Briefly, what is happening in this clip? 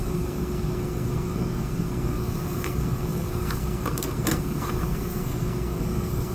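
Steady droning room hum with a faint constant tone.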